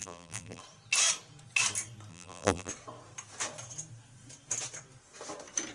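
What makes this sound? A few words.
hand tools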